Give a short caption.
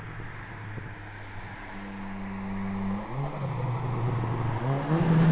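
Ford Fiesta ST Mk7's turbocharged 1.6 EcoBoost four-cylinder revved again and again through its side-exit exhaust, with sharp pops and crackles on each lift-off. Later the engine note sweeps up and down as the car drives past.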